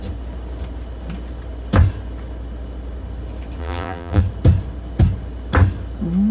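A handful of sharp knocks and clicks, the loudest about two-thirds of the way through, over a low steady hum; a brief hummed voice near the end.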